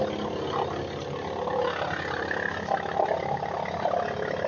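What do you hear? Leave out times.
WM810 tractor-PTO wood chipper running under load, chewing branches fed into its hopper, with the tractor engine running beneath it. It goes on steadily, growing briefly louder a few times as wood is bitten.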